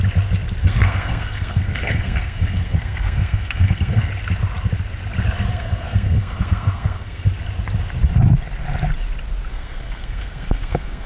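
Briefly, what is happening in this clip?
Water slapping and washing against the hull of a paddled sit-on-top kayak.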